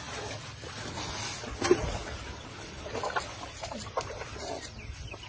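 Elephants feeding from a pile of fruit and vegetables: scattered crunches and knocks as they pick up and chew the food with their trunks, the sharpest about one and a half seconds in, over a steady low hum.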